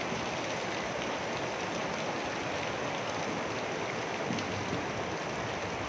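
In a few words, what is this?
hail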